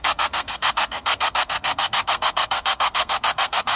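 Spirit box (SB7-type radio sweep device) scanning through radio stations, giving rapid, evenly spaced bursts of hissing static about eight times a second.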